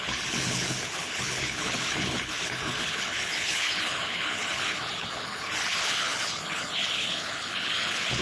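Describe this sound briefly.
Numatic Henry cylinder vacuum cleaner running and sucking small debris off a carpet through its hose nozzle: a loud, steady hiss of rushing air that shifts in tone as the nozzle moves.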